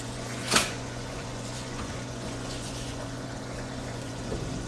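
Sauce for sesame chicken simmering in a stainless sauté pan, a faint steady bubbling as it cooks down and thickens, over a low steady hum. One short sharp tap a little under a second in.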